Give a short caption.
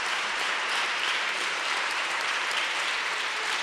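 Audience applauding.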